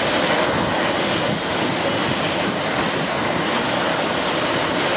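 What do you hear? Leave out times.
Avro RJ100 jet airliner being pushed back, its turbine noise a steady high whine over an even broad rush.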